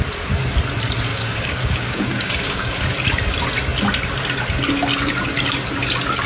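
Water from a kitchen tap running and splashing as a raw chicken breast is rinsed by hand over a bowl in a stainless steel sink.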